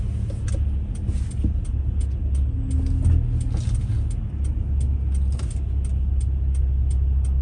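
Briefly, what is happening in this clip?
Car idling at a standstill, a steady low engine rumble heard from inside the cabin, with a fast, even ticking through most of it.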